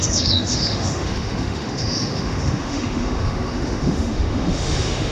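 Small birds chirping: a quick run of short high chirps in the first second and a few more about two seconds in, over a steady low background rumble.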